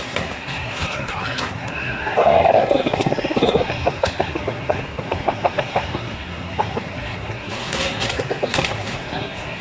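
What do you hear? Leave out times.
Wild junglefowl roosters clucking in two runs of quick, low, evenly spaced clucks, with crackling rustle of dry leaf litter as they forage.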